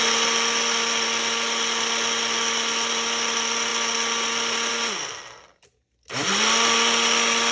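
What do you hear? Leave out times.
Ninja Fit personal blender's motor blending carrot, celery and apple with juice in two runs.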